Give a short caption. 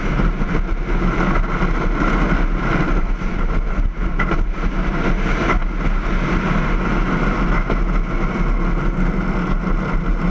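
Steady rumble of a downhill gravity kart's wheels rolling fast over asphalt, mixed with wind rushing over the microphone.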